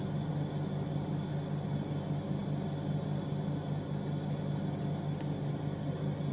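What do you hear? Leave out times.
Steady machine hum at an even level.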